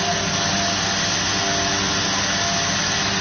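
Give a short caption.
C.R. Onsrud 122C16C CNC router and its shop equipment running.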